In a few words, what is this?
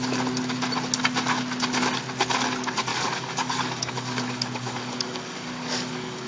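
horse hooves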